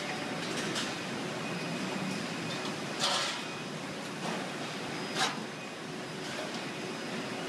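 Steady factory-floor machinery noise, with two short louder bursts of clatter or hiss about two and a half and five seconds in.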